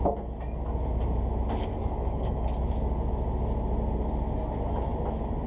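Steady low rumble of a fishing boat's engine running, with a few faint short clicks on top.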